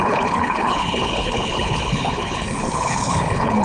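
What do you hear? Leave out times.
Scuba diver breathing underwater through a regulator.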